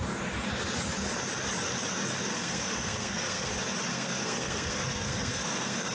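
Steady low hum with an even hiss over it, like a machine running in the background; the hiss grows a little stronger about half a second in and then holds steady.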